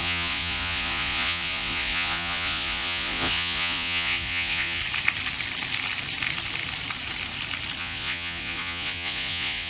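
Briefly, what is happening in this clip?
Heavy rain pouring onto paved lanes and rooftops: a steady, even hiss, with runoff from a roof spout splashing on the ground. Now and then gusts of wind rumble on the microphone.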